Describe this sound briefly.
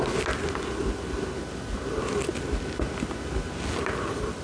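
Light clicks and taps of seed beads and a metal bracelet end bar being handled by hand.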